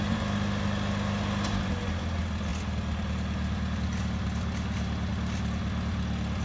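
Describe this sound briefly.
1950 Farmall Cub's four-cylinder flathead engine running at idle, its speed dipping and rising a few times.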